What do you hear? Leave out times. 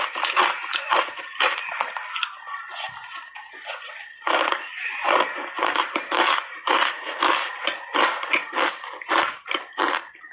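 Ice cubes coated in matcha powder being chewed up close, a dense, irregular run of sharp crunches.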